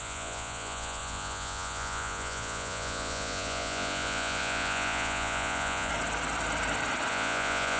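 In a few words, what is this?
vehicle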